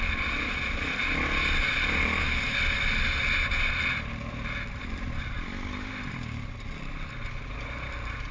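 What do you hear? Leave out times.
Small pit bike engine running while riding a dirt trail, with wind on the microphone.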